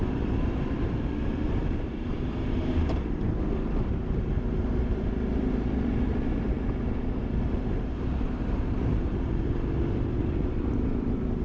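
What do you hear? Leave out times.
Triumph Tiger Explorer 1200's three-cylinder engine running at road speed under heavy wind rush on the microphone.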